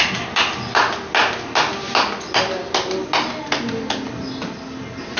San Juan La Laguna, Guatemala - Tortillas
March 2016